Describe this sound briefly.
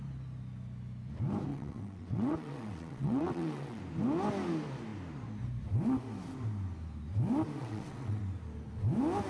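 Ferrari SF90 Stradale's 4.0-litre V8 idling and being blipped in quick free revs, about nine short rises and falls in pitch.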